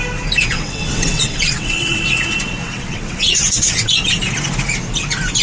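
A flock of budgerigars chattering: warbled whistles and scattered chirps, turning into a louder, busier run of sharp chirps about three and a half seconds in.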